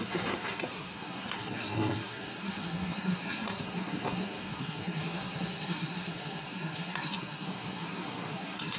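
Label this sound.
rocks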